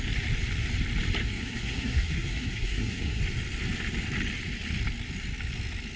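Wind rumbling and buffeting on the microphone of a moving mountain bike, over a steady hiss of tyre and trail noise.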